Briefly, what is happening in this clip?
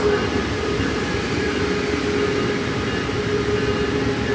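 An Amtrak Pacific Surfliner train led by a Siemens Charger diesel locomotive pulls into the station. A bell rings in steady strokes that grow louder as it approaches. After the locomotive passes, a steady engine hum and the rumble of the coaches rolling by take over.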